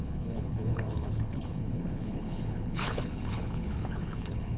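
Pond water sloshing and trickling as a cast net is dipped and swished in it, with one brief, louder splash about three seconds in.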